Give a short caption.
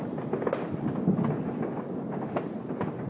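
Fireworks going off.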